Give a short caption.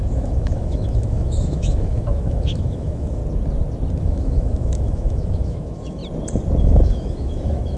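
American goldfinches at a feeder giving short, high chirps, scattered through.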